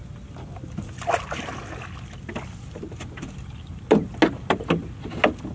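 Small wooden fishing boat on the water, with a low steady rumble and a brief rustle early on, then a quick run of about six sharp knocks and clatters on the wooden hull near the end as the fisherman reaches over the side for the net.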